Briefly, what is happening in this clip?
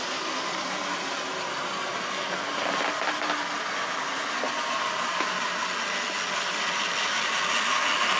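Model railway trains running around the layout: the steady whirr of the small locomotive motors and the rattle of wheels on the track.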